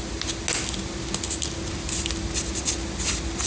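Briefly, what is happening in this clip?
Hands handling small plastic and clay toy pieces over a glass dish.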